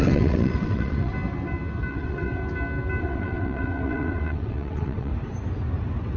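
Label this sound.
passenger train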